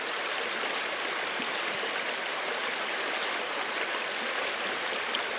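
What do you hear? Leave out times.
Steady rushing of running water, like a nearby stream.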